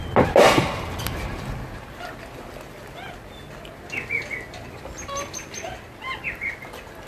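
Monkeys chirping and squeaking as they eat, with one sharp loud squeal about half a second in, then a few faint high chirps.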